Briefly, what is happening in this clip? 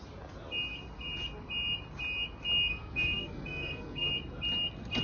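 Door-closing warning beeps on a Croydon Tramlink CR4000 tram.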